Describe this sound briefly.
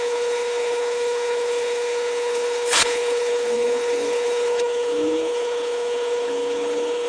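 Metal lathe running, a steady whine.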